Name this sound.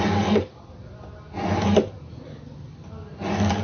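knife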